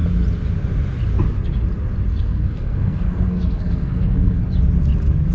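Tabby-and-white cat purring close to the microphone while its head is stroked: a steady low rumble, the sign of a content cat.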